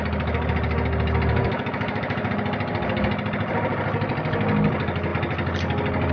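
Small fishing boat's engine running steadily while the boat is under way.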